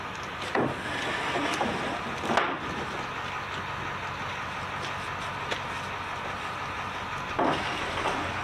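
Long wooden boards knocking as they are slid and set down inside an enclosed cargo trailer: a few sharp wooden knocks, the loudest about two and a half seconds in, over a steady background hum.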